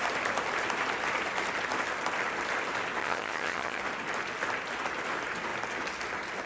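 Audience applauding, a dense round of clapping that eases off slightly near the end.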